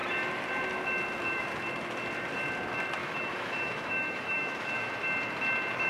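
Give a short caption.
Slow-moving intermodal freight train rolling past, its cars rumbling with a gentle regular pulse, with a steady high-pitched whine on top.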